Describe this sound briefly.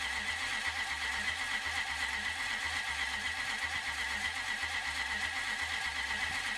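Toyota 1UZ-FE V8 being cranked on its starter motor without firing, the fuel pump fuse pulled so it only turns over to build oil pressure in the freshly installed engine.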